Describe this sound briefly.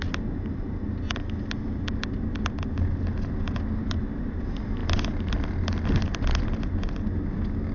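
Engine and road rumble heard inside a moving car's cabin, steady throughout.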